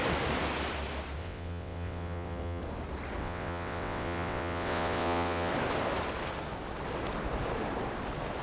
Shimen Dist., New Taipei City - The sound of the waves